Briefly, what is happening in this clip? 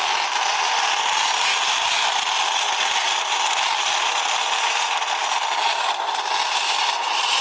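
Many pocketbike engines, small two-strokes, running and being revved together: a loud, steady mass of high-pitched engine noise with pitches rising and falling within it.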